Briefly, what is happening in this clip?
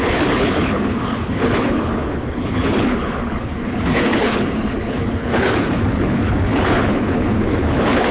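Double-stack container well cars of a freight train rolling past close by: a loud, steady rumble of wheels on rail.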